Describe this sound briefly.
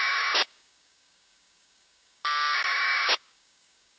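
Three APRS data packets on 144.390 MHz heard through an RTL-SDR receiver.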